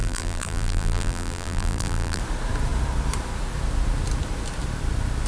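Scattered light clicks and taps of a small screwdriver and screws against the metal hard-drive caddy as the drive is unscrewed from it, over a low steady hum.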